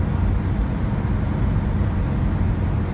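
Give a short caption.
Steady road and engine noise heard inside a car's cabin while cruising at highway speed, a low, even rumble with a faint constant hum.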